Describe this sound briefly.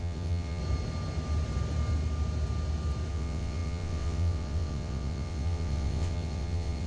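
Jet airliner cabin noise in flight.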